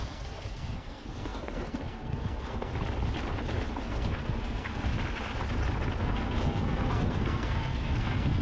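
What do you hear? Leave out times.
Wind buffeting the microphone of a rider's action camera while moving, a loud, steady rush heaviest in the low end, with a few brief stronger gusts.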